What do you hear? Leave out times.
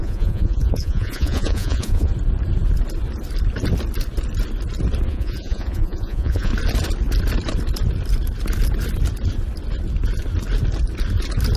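Wind buffeting the microphone of a GoPro carried by a mountain biker riding fast down a dirt singletrack, a continuous low rumble. Under it, tyre noise on the trail and frequent short knocks and rattles as the bike goes over bumps.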